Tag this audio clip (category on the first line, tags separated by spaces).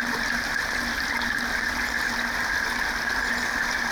Soundscapes > Nature
natural-soundscape phenological-recording modified-soundscape artistic-intervention raspberry-pi field-recording data-to-sound